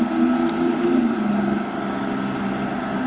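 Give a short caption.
Hot-rodded 1926 Ford Model T with a swapped-in V6 engine driving at low speed.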